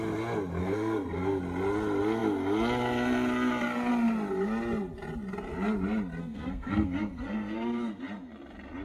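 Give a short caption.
The O.S. GT33 single-cylinder two-stroke petrol engine of a radio-controlled Extra 330 aerobatic plane, its pitch wavering up and down in quick swells through 3D manoeuvres.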